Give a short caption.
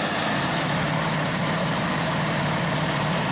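A compact Kubota tractor's engine and the Allis-Chalmers pull-type combine it tows run together while harvesting rice, a steady, loud mechanical drone from the engine, belts and threshing works.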